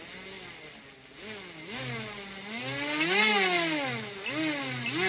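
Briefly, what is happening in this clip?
Tiny 2g Hextronik 7700kv brushless motor on a Supermicro 3.5A ESC running BLHeli firmware, whining up and down in pitch as the throttle is blipped over and over, answering the stick quickly.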